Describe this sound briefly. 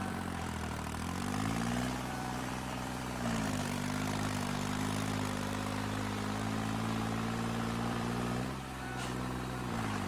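New Holland 3630 tractor's diesel engine working hard, hauling a double trolley of sugarcane through deep sand. Several times the engine speed sags and climbs back as it lugs under the heavy load.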